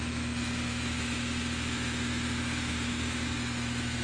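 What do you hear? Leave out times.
Electric bench buffer running with a steady hum while its spinning buffing wheel polishes a Norwalk juicer's metal feed tube held against it, with an even hiss over the hum.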